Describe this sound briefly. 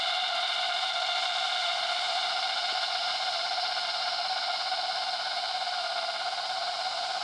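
Forest cicadas singing: a steady, whistle-like drone made of several pitches at once, slowly fading away.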